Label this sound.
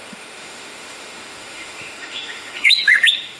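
bulbul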